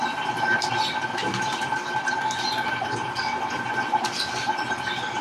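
Fingertips rubbing charcoal-soap lather over facial skin, faint wet squishing and small scratchy clicks, over a steady background hum with a constant whine.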